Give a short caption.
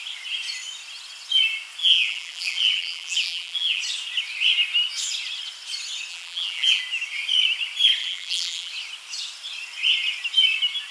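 Birds chirping: a dense, unbroken chorus of short, high-pitched chirps overlapping one another.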